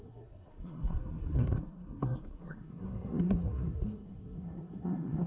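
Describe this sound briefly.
Underwater river sound picked up by a submerged camera: a loud low rumble and gurgle of moving water, with a few sharp knocks against the housing.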